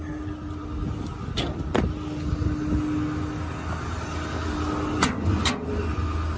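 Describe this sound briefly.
A 6.4L Power Stroke diesel idling steadily with its PTO engaged, under a series of sharp clicks and clunks from utility-body compartment doors and latches being opened.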